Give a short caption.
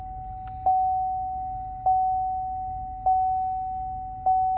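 A pickup truck's rear park-assist warning sounding while it reverses toward the trailer hitch: a steady tone.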